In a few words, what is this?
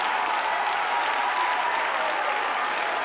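congregation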